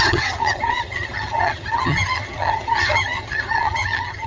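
A large flock of snow geese calling all at once: a dense, unbroken chorus of short, high, overlapping honks.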